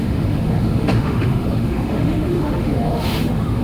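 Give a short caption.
Steady low cabin roar of an Airbus A380 on final approach: engine and airflow noise heard from inside the passenger cabin.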